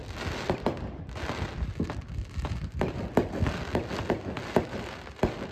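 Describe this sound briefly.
Neighbourhood consumer fireworks going off: a rapid, irregular string of sharp pops and bangs with crackling bursts as the shells break into glittering sparks.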